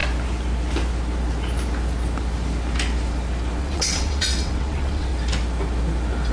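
A steady low hum, with scattered light clicks and a brief clinking cluster about four seconds in.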